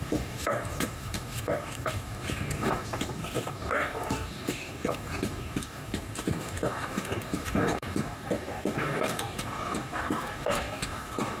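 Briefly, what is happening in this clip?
Wooden pestle pounding in a wooden mortar.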